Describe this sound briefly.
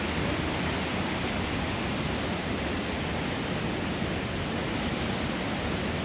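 River water pouring over a weir and churning in the white water below it: a steady, unbroken rush.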